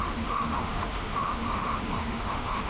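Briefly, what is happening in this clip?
A stylus scrubbing back and forth across a tablet screen in quick, faint strokes, erasing handwritten notes. A steady low hum runs underneath.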